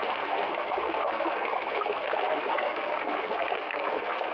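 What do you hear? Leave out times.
Small stream flowing fast over a rock close by, a steady splashing babble with little irregular splashes throughout.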